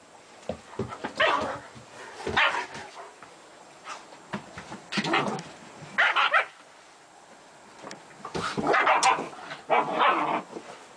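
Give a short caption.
German Shepherd dogs barking in play.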